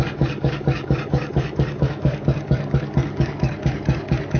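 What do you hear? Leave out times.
Krimo hot-bulb oil engine, a single-cylinder 21.9-litre, 35 hp unit built in the late 1930s by Kristdala Motorfabrik, running with a steady rhythmic beat.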